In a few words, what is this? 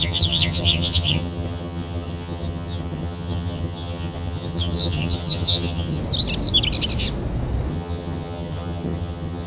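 birds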